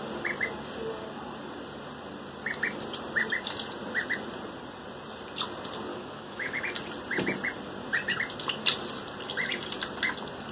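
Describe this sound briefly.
Ducklings peeping, many short high calls in irregular clusters, with light splashing of bathtub water as they paddle and dabble.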